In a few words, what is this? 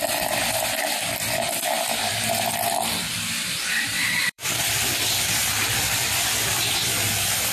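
pouring water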